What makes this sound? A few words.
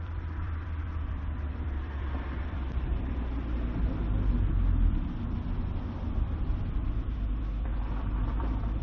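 road traffic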